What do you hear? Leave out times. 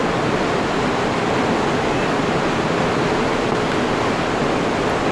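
Steady rushing of a nearby creek.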